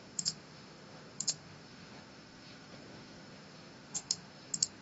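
Computer mouse clicking: four pairs of quick, faint clicks spread across a few seconds, over quiet room tone.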